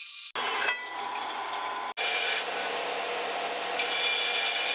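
Power tools working steel tubing: a steady metal-on-metal screech over a motor hum, first from a horizontal bandsaw and then from a grinder on the tube. The sound comes in edited clips that cut in and out abruptly about half a second and two seconds in.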